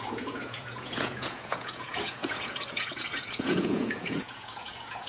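Coolant dripping and trickling from the disconnected lower radiator hose into a drain pan, with scattered small clicks.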